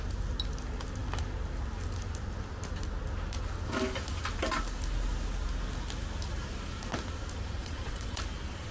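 Wood fire in a fire pit crackling: scattered small clicks, a cluster of pops about four seconds in and two sharper pops near the end, over a low steady rumble.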